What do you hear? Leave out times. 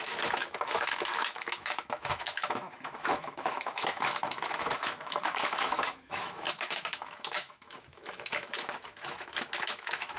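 Clear plastic blister packaging and wrapping crinkling and crackling in dense, irregular clicks as a fingerboard is pried out of its tight-fitting tray, with short lulls between bouts of handling.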